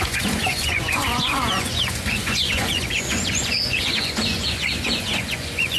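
A flock of young chickens peeping and cheeping: many short, high calls, several a second, overlapping without a break.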